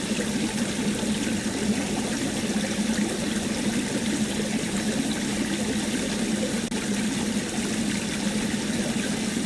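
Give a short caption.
Steady running water, like a trickling stream, unchanging throughout.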